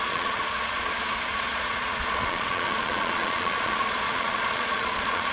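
Battery-powered heat gun running steadily, a constant rush of blown air with a faint steady motor whine, heating a chainsaw crankcase's bearing pocket to free the pressed-in crank bearing.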